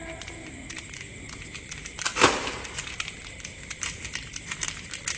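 Plastic lollipop wrapper crinkling and crackling as it is peeled off the candy, with one louder crackle about two and a half seconds in.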